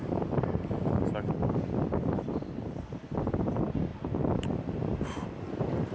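Wind buffeting the microphone over steady city street traffic noise.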